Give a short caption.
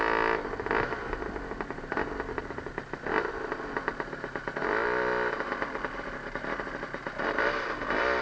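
Two-stroke single-cylinder engine of a Cagiva Mito 125 motorcycle riding at low speed.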